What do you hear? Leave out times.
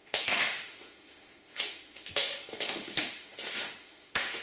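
Irregular plastic clicks, taps and short scrapes of hands working on a laptop's underside: a drive pulled out of its bay and a plastic SSD case handled.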